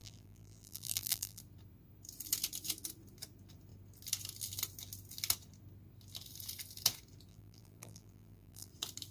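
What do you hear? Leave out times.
Crisp lettuce leaves being cut and pulled apart in the hand with a small knife: short crackling snaps in irregular runs, with a few soft knocks in between.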